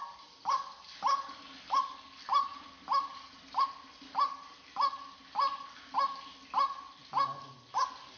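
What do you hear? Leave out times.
White-breasted waterhens calling.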